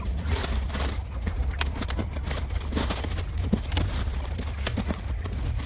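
Irregular crisp snaps and rustles of rhubarb stalks and leaves being pulled and trimmed by hand, over a faint low rumble.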